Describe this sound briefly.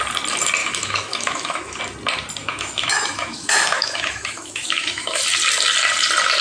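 Ingredients sizzling and frying in hot oil in a clay pot.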